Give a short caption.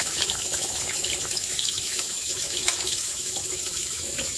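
Water running and splashing.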